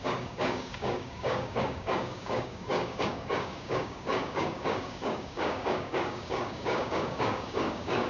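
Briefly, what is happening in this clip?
Baldwin compound cog-railway steam locomotive working.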